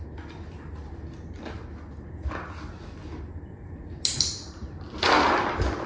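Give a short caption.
A dog rummaging with its nose in a cardboard box of paper strips and food: soft rustling and small clicks.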